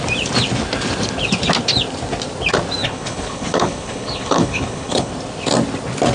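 Chicks peeping with short high chirps, over a string of sharp taps, about one a second, that are the loudest sounds.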